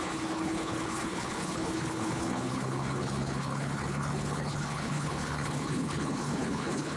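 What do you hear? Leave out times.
Cruise boat's engine running steadily.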